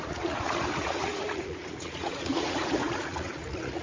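Small waves lapping in shallow water at a sandy shoreline, with the wash and slosh of feet wading through it.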